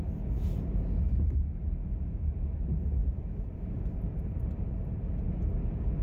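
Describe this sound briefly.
Car driving along the road.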